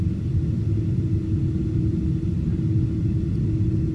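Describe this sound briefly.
Airliner cabin noise on approach to landing: a steady low rumble of the engines and the airflow past the fuselage.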